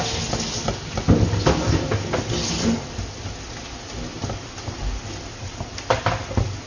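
Ground pork sautéing in a pan: a steady sizzle with the clicks and scrapes of a spatula stirring it, busier over the first three seconds, then a softer, even sizzle.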